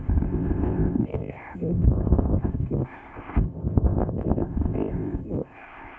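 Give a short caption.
A dirt jump bike ridden through a line of jumps on soft, boggy dirt.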